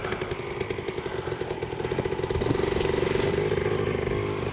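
Dirt bike engine running steadily, its note cutting off near the end.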